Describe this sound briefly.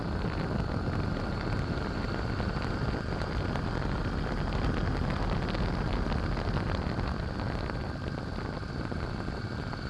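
2007 Honda Shadow Aero 750 motorcycle riding at speed, with the wind buffeting the bike-mounted microphone over its V-twin engine running. The noise is loud and steady.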